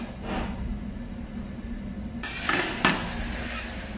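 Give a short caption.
Butcher's knife and meat cleaver clinking and knocking against the carcass and steel work table while deboning a whole pig: a few scattered knocks and scrapes.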